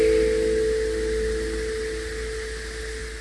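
Acoustic guitar's final chord ringing out, a few sustained notes slowly fading, then cut off suddenly at the very end.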